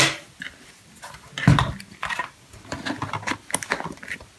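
Hands handling plastic electrical gear on a table, pushing a plug-in wiring connector home and moving the dimmer controller: scattered clicks and knocks, with a heavier thump about 1.5 s in, then a run of small clicks and rustles.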